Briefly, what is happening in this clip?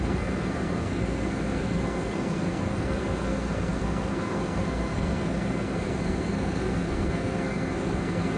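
Makino A51NX horizontal machining center running with a steady machine hum.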